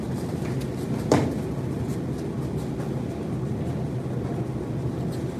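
Room tone: a steady low hum with faint scattered ticks, and one short knock about one and a half seconds in.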